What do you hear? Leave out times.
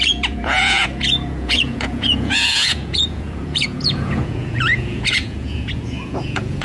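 Young male Javan myna singing: a rapid string of harsh squawks, sharp clicks and short whistled notes.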